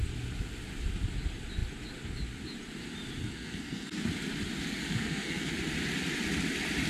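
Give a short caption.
An aircraft passing overhead.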